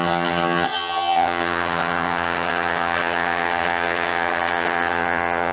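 An electric locomotive hauling a passenger train passes close by. About half a second in it sounds a short horn blast, whose pitch dips slightly at the end as the train passes. Then comes the steady rushing rolling noise of the coaches' wheels on the rails, easing off near the end.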